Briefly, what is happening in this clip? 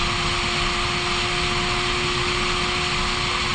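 Motorcycle engine idling low, with a few short throttle blips. After an abrupt cut it is riding at highway speed: heavy wind rush over the camera, with the engine's steady cruising tone beneath.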